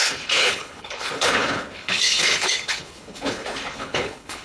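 Household items being handled and set down: a string of irregular clatters and knocks, several in quick succession.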